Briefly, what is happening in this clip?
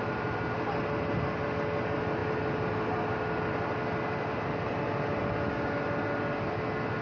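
Steady hum and rush of a ship's machinery running at anchor, with a few faint steady tones held under it and no change in level.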